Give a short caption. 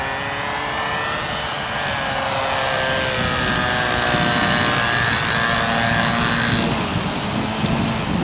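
Radio-controlled model autogyro flying, its motor and propeller giving a whine that slides up and down in pitch as it passes and changes throttle.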